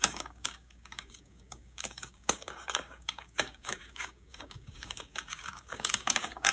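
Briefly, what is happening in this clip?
Wax-paper wrapper of a 1972 O-Pee-Chee baseball card pack being peeled and torn open by hand.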